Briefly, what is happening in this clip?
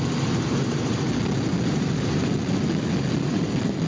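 Light helicopter's engine and rotor noise heard inside the cabin.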